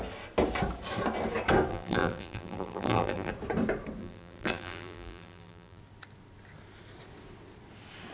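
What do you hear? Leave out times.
Metal heater cover being fitted to a Zanussi tumble dryer's sheet-metal back panel and screwed down with a hand nut driver: scattered metallic clanks, knocks and scrapes.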